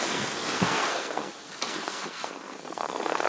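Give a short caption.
Skis sliding and scraping over hard-packed snow, swelling and fading a few times as turns are made, with wind rushing on the microphone.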